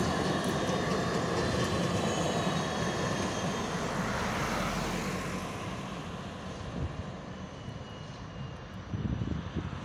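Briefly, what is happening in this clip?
Siemens Combino D2-class tram passing close by.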